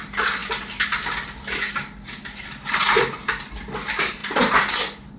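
A series of short rustles and scrapes as flour is scooped out of a bag with a measuring cup, with light knocks of the cup.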